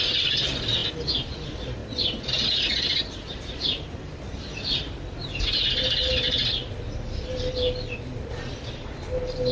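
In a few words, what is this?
birds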